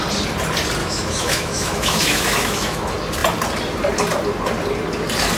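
Water running from a kitchen tap into a sink while dishes are washed by hand, with scattered light clinks and knocks of dishes and plastic.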